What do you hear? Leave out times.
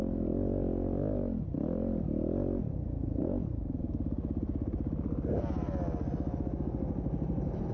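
Motocross dirt bike engines revving up and down continuously, their pitch rising and falling as the riders work the throttle and shift.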